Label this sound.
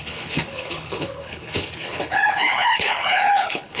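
rooster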